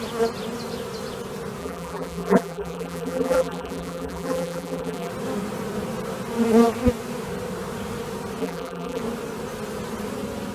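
Honeybees of a freshly captured swarm buzzing steadily around the entrance of a swarm box, swelling briefly a few times, around two and six seconds in.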